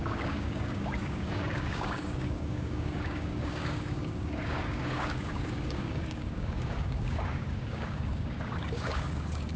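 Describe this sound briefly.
Shallow sea water lapping and splashing in small irregular splashes over a steady low rumble.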